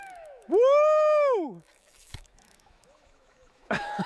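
A man gives one loud whoop about a second in. Near the end a fishing reel ratchets in quick, evenly spaced pitched clicks, about seven a second, while a hooked Chinook salmon pulls on the line.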